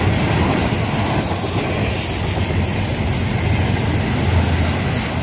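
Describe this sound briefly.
Double-stack container cars of a freight train rolling past close by: a steady rumble and wheel clatter on the rails.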